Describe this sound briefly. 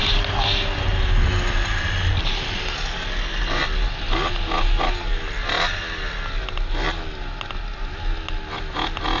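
Two-stroke Aprilia RS motorcycle engines revving up and falling back through gear changes, over wind rumble on the microphone.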